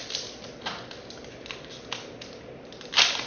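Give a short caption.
Foil wrapper of a trading-card pack crinkling and crackling as it is handled and torn open, in irregular sharp crackles.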